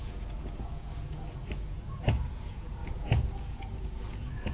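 A few separate computer keyboard key presses, sharp single clicks spaced about a second apart, over a faint steady background hum.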